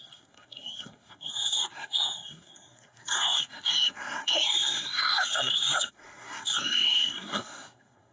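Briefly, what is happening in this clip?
A gray wolf whining and squeaking in a long series of short, high-pitched calls.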